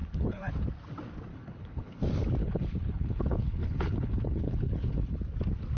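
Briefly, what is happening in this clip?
Wind buffeting the microphone over water rushing and splashing along the hull of a small wooden sailing dinghy under way.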